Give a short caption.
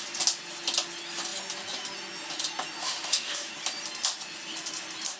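Irregular small clicks, ticks and faint squeaks of a VW bus windshield's rubber seal being worked loose from the glass and frame by gloved hands.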